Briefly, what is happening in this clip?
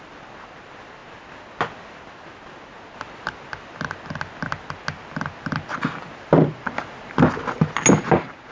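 Hand handling of two-stroke intake parts, a plastic reed valve block and metal pieces, on a workbench: scattered clicks and light knocks.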